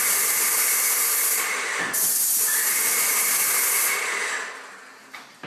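Paint spray gun spraying in two long hissing bursts, with a short break about one and a half seconds in, then trailing off; a few faint knocks near the end.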